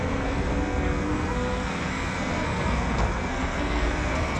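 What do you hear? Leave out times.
Heavy construction machine's diesel engine running steadily, its pitch wavering slightly as it works under load.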